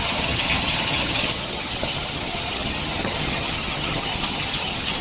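Heavy rain falling, a steady hiss of rain on the ground and trees. The hiss drops a little about one and a half seconds in, and a single sharp click comes just past the middle.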